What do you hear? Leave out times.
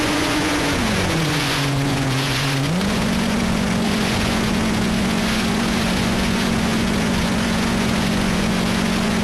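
Electric motor and propeller of an Electrifly SU-31 RC plane, heard from a camera on board: a steady high whine over heavy wind rush.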